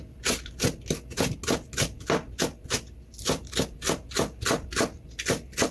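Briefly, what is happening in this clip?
A knife chopping a green onion on a plastic cutting board.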